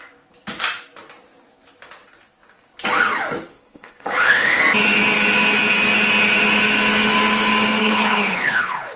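Costway stand mixer's motor whisking cake batter, after a few light handling clicks: a brief start about two and a half seconds in that spins down, then it starts again, speeds up and runs steadily for about four seconds before winding down near the end.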